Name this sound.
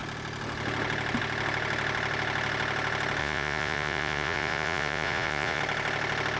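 tractor engine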